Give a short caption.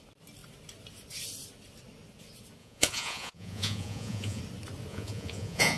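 A wooden spoon stirring and scooping oily mango and green-chilli pickle in a plastic tub: soft squelches and scrapes.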